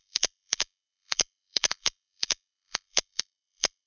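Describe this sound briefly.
A computer mouse clicking repeatedly: about twenty short, sharp clicks, several in quick pairs.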